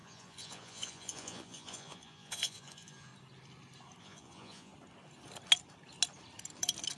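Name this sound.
fishing tackle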